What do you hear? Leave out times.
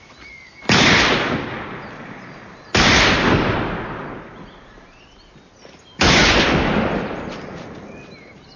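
Birds chirping here and there in a forest.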